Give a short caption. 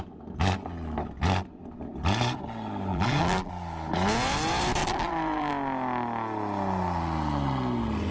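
BMW G80 M3's twin-turbo inline-six, fitted with an equal-length valved exhaust and free-flow downpipes, revving at a standstill.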